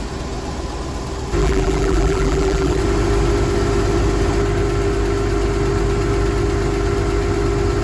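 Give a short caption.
Feed-pellet conveying machinery running with a steady engine-like drone and hum.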